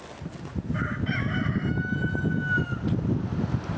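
A rooster crows once, starting about a second in: a rougher opening followed by a long held note that falls slightly at the end. Underneath runs the low rumble of an approaching car.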